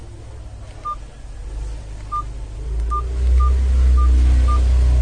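Keypad tones from a Nokia TA-1034 feature phone as its keys are pressed: six short beeps of one pitch, spaced unevenly. A low hum runs underneath and swells in the second half.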